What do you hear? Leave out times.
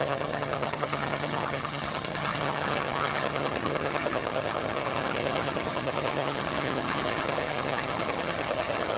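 Bell helicopter with a two-bladed main rotor hovering low.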